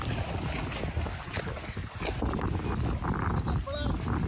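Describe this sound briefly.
Wind noise on the microphone over water splashing from a man swimming in a canal.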